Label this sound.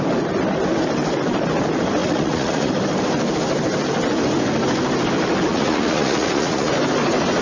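helicopter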